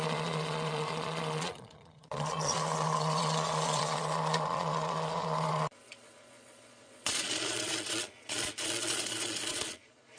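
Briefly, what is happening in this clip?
Stick (arc) welding crackle in short bursts on steel bar.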